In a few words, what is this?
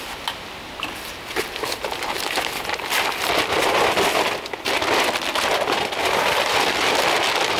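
tarp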